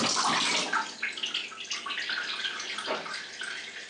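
Water splashing and sloshing in a washtub, as laundry is washed by hand. It is loudest at the start and dies down toward the end.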